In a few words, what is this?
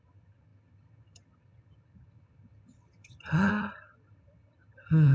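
human voice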